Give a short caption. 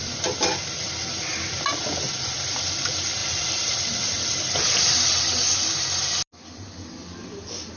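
Spice paste frying in oil in an aluminium pan.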